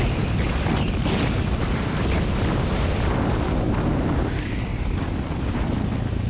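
Heavy wind buffeting the microphone of a camera moving quickly along a dirt track, a steady loud rush with no clear engine note.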